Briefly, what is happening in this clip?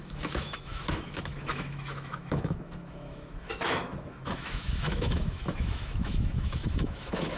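Cardboard shipping box being opened and handled as a large cast iron Dutch oven is pulled out of it: irregular knocks and thumps of flaps and cardboard.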